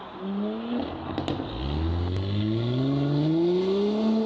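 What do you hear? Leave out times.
Porsche Cayenne E3's 3.0-litre turbocharged V6 through an ARMYTRIX valvetronic exhaust with decatted downpipe, pulling hard.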